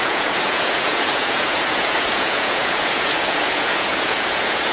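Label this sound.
rain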